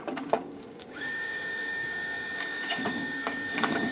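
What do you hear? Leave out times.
Workshop metalwork.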